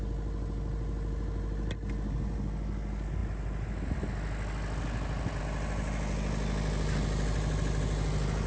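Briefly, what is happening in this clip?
Yanmar diesel engine of a Himoinsa HYW-20 kVA generator set running at a steady speed.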